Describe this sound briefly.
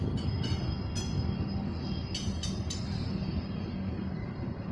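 Norfolk Southern freight train passing close by.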